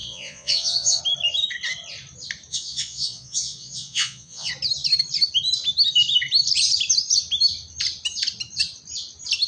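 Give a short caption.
Mugimaki flycatcher singing in fast runs of high-pitched chirps and twittering trills, with only brief pauses.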